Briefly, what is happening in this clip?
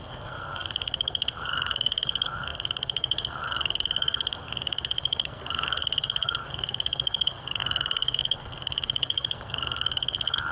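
Frogs calling.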